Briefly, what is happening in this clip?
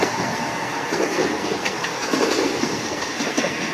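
Kanto Railway Joso Line diesel railcar pulling out of the station, its engine running under power and its wheels clicking over rail joints.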